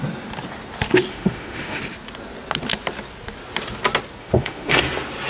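Footsteps crunching over broken wood, plaster and litter on a wrecked floor: a scatter of sharp cracks and knocks, with the loudest snap about four and a half seconds in.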